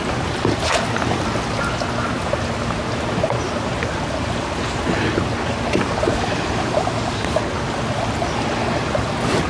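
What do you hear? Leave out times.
Shallow rocky creek trickling, a steady watery hiss, with a few short sharp clicks and knocks scattered through it.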